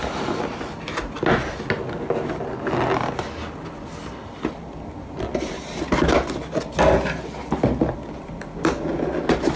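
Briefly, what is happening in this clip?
A plastic-wrapped cardboard box being handled and turned over on a table, with scattered sharp clicks and knocks and soft plastic rustling between them.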